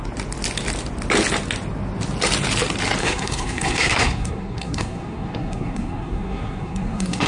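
Plastic wrapping film crinkling and crackling as a wrapped plastic storage rack is handled, in irregular spurts, loudest about three and a half seconds in.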